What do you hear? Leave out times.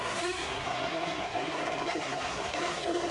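Union Pacific freight train: the diesel locomotive draws near with a steady rumble that slowly grows louder.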